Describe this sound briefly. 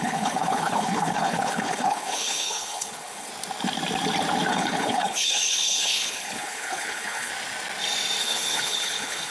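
A scuba diver breathing through a regulator underwater: hissing inhalations alternate with bubbling exhalations in a slow, repeated cycle of several breaths.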